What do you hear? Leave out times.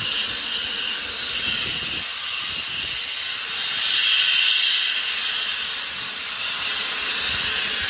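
Steam locomotive giving off a steady hiss of escaping steam that swells and eases a few times, over a low irregular rumble.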